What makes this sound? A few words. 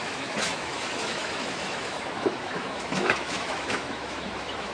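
elephant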